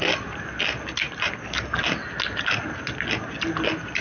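Chewing crisp raw papaya slices: a string of irregular, crunchy little clicks.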